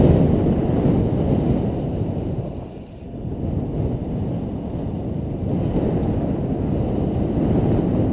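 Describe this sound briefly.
Wind buffeting the bike-mounted camera's microphone during a fast bicycle descent.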